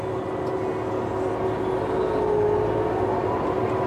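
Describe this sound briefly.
Claas Lexion 730 combine running close by as it moves past, a steady machine drone with a steady whine on top that grows slightly louder.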